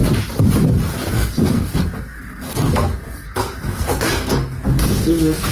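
A short laugh, then a run of knocks, bumps and clatter from belongings being handled while packing up a room.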